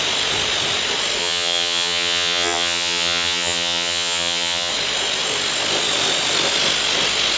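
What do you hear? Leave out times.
Pressure washer spraying a steady jet of water onto a honeycomb-pattern rubber car floor mat, rinsing it.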